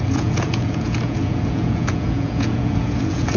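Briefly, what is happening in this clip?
Plastic cling film pulled from a dispenser box and stretched over a stainless steel bowl, giving scattered crinkles and crackles, over a steady low mechanical hum.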